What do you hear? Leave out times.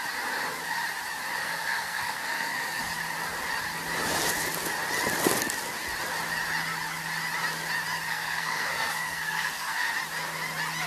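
A large flock of geese calling overhead, a continuous many-voiced din of honks.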